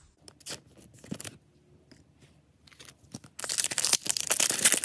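A few soft clicks of trading cards being handled and set down, then, about three and a half seconds in, a Disney Lorcana booster pack's foil wrapper being torn open with loud, dense crinkling.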